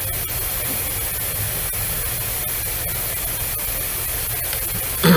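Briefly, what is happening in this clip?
Steady hiss of the recording's background noise.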